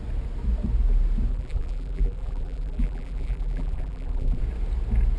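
Uneven low rumble of wind and water around a small boat on a lake, with a few faint ticks.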